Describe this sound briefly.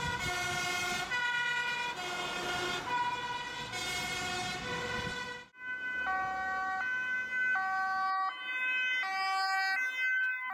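Two-tone emergency vehicle sirens alternating steadily between a high and a low note: a fire engine's first.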